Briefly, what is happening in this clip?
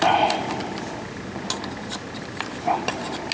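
Plastic placement tool and model car clicking and knocking lightly against a magnetic levitation base as they are positioned by hand.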